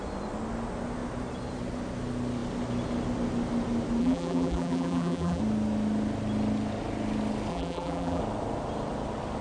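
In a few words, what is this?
motorboat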